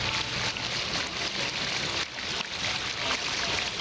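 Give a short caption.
Water from a handmade model waterfall pouring steadily over its ledge and splashing into the pool just below, a constant hissy rush.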